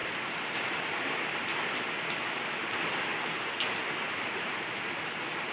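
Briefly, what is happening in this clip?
Steady heavy rain falling on wet ground and foliage, with a few louder drops.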